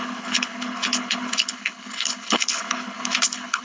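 Tarot cards being dealt and laid on a table: an irregular run of faint, light clicks and taps as the cards hit the tabletop and each other.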